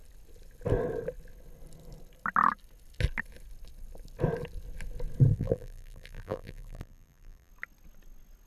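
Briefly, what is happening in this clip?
Sea water splashing and sloshing around a waterproof action-camera housing at the surface and underwater, muffled, with irregular gurgles and scattered sharp knocks.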